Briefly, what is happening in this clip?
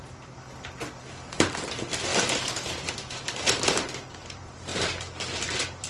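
Brown kraft paper and plastic wrapping crinkling and rustling in irregular bursts as a freshly chromed bumper is unwrapped, with a few sharp clicks.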